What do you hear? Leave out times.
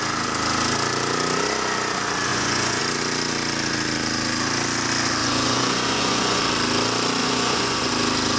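Small portable gasoline generator's engine running steadily, fed by gasoline vapor drawn from a jar through a hose into the carburetor instead of liquid fuel.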